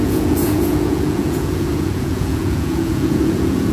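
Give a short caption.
Steady low rumble of background noise, with a few faint clicks now and then.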